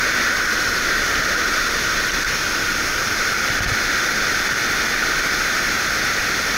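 Steady rush of flowing river water, with a low rumble underneath and one soft knock about three and a half seconds in.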